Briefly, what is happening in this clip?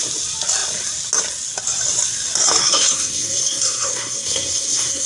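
Onion, green chilli and spice masala sizzling steadily in oil in a frying pan, with a metal spatula now and then clicking and scraping against the pan as it is stirred.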